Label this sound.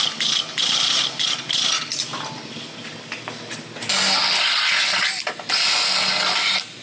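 cordless drill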